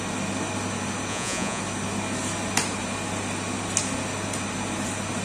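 Commercial dough mixer running with a steady electric hum as its hook kneads a large batch of bread dough in the steel bowl. Two faint clicks come about halfway through.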